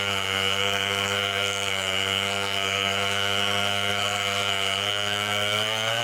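Large 105cc two-stroke chainsaw running at a steady, unchanging high speed, its bar ripping lengthwise through a walnut log in a chainsaw mill.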